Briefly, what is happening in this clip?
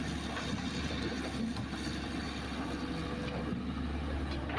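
Hitachi hydraulic excavator's diesel engine running steadily under load as the machine works.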